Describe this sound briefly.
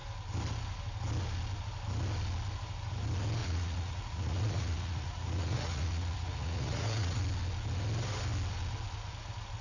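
1951 Vincent Rapide's 998 cc V-twin running on its stand with the clutch exposed.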